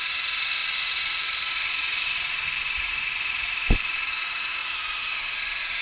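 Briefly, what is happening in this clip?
Steady high-pitched electric whine with a hiss, from the mist maker blowing fog through a tube into a frog enclosure. A few light knocks come through.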